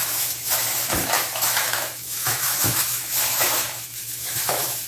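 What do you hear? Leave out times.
Plastic crinkling and rustling with soft irregular knocks, as gloved hands work inside a plastic-bag-lined bucket of brined white cheese and set cheese cubes into plastic tubs.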